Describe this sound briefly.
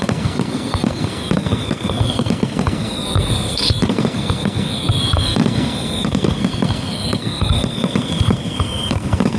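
Fireworks display: aerial shells bursting in a rapid, continuous run of bangs and crackles, with repeated falling whistles above them.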